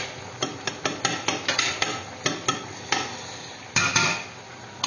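Pots cooking on a stove, with irregular light clicks and taps of metal on the pots over a steady hiss from the cooking.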